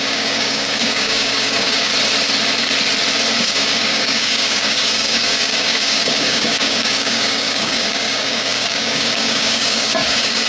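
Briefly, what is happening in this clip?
Sliced mushrooms and onions sizzling in oil in a frying pan, stirred and pushed around with a spatula, which adds scattered light clicks and scrapes against the pan.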